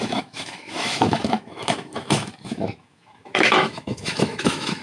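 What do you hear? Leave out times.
Unboxing a stainless-steel rice cooker: cardboard box flaps and packing scraping and rustling, with sharp clicks.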